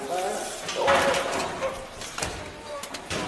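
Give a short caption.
A heavy steel drum being handled by hand: a few knocks and thuds.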